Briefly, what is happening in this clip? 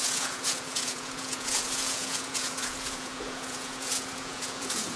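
Thin plastic food-handling gloves and plastic bags crinkling and crackling in quick, irregular bursts as popiah spring rolls are rolled and bagged by hand, over a steady low hum.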